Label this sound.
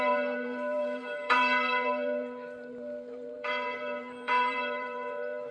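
church bell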